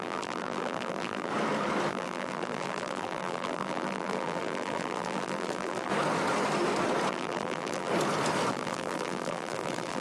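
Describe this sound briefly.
Miniature ride-on steam train running, heard from a passenger car behind the locomotive: a steady rumble and clatter of wheels on the track.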